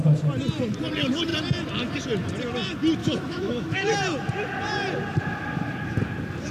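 Footballers' shouts and calls on the pitch, many short cries over a steady open-air background, with a few sharp thuds of the ball being kicked.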